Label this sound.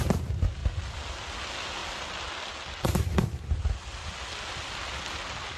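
fireworks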